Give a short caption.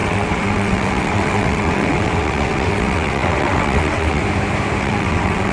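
Running noise heard from inside the motor car of a Seibu 2000 series field-chopper-controlled electric train moving at a steady pace: an even rumble of wheels on rail, with a steady hum.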